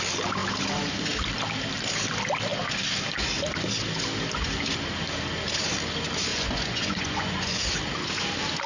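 Water sloshing and swirling as a wooden stick stirs the nutrient solution in a plastic-lined hydroponic tub, mixing in the photosynthetic bacteria just added.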